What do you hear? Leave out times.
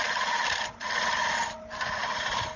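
Gouge cutting a spinning wooden spindle on a lathe: a rough, rasping hiss of shavings coming off in repeated passes, broken by many short breaks, over a steady hum.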